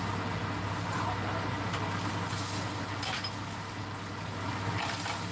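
Abalone sizzling in hot oil in a frying pan, with a few sharp clicks of chopsticks against the pan as the pieces are turned, over a steady low hum.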